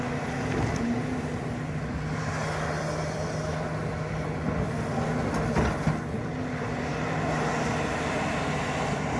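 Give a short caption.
Caterpillar 352 excavator's diesel engine running steadily under load while the hydraulic arm drives the bucket through soil and rock.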